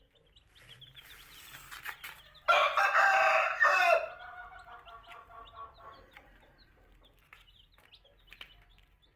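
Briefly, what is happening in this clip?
Baby chicks peeping continually.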